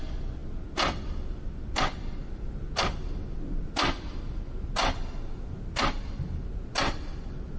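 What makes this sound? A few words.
wall clock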